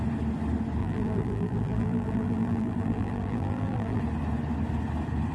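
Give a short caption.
Rice combine harvester running steadily as it cuts standing rice close by: an even, loud engine drone with a low hum that holds throughout.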